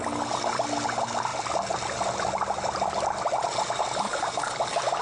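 Dry ice bubbling hard in a bowl of warm water: a dense, steady burble of fast, irregular bubble pops as the ice gives off fog.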